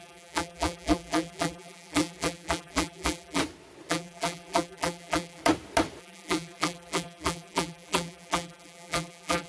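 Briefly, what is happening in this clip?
Hammering on a bamboo furniture frame: a few separate blows.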